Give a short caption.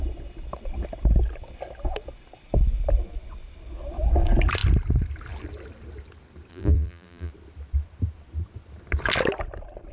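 Water sloshing and gurgling with a muffled underwater rumble as a kayaker capsizes and rolls, broken by repeated sharp splashes as the water churns at the surface.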